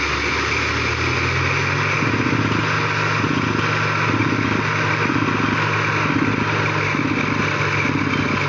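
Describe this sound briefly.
Borewell drilling rig at work: a heavy engine runs steadily under load over a broad hiss of air and drilling noise.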